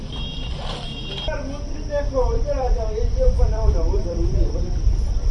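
A young child's high-pitched voice, heard for a few seconds starting about one and a half seconds in, over a low rumble on the microphone. There are brief high chirps about half a second in.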